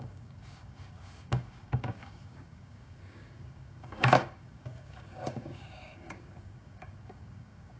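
Handling noise: a few short knocks and rustles as the paper worksheet and the recording phone are moved, the loudest about four seconds in, over a faint steady room hum.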